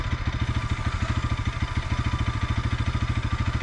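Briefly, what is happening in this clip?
Bajaj Pulsar NS200's single-cylinder engine idling steadily in gear, turning the rear wheel and drive chain.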